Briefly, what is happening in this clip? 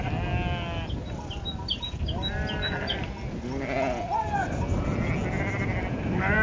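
Sheep bleating several times, calls of differing pitch from more than one animal, over steady low background noise.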